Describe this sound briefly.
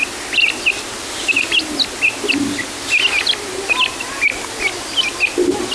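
A brood of teetar partridge chicks peeping.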